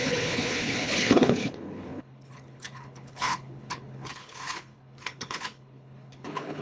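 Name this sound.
metal parts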